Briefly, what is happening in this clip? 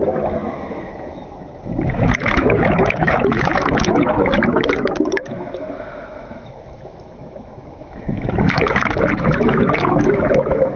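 Scuba regulator exhalations heard underwater.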